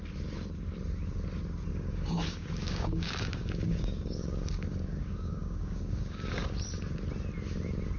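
Tabby cat purring steadily while being stroked, a low continuous rumble close to the microphone, a sign the cat is content. A few brief scuffs sound around the middle.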